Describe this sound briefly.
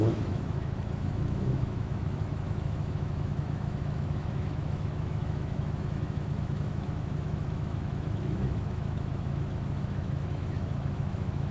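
Car engine idling with a steady low rumble.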